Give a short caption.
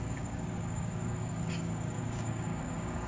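Steady high-pitched insect buzzing over a low steady hum.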